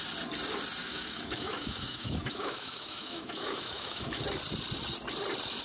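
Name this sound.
incense stick machine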